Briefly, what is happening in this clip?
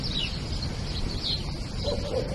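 A bird chirping over and over.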